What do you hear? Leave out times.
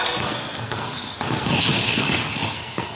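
Live basketball game sound in a gymnasium: a basketball dribbled on the hardwood court, with players' voices calling out across the hall.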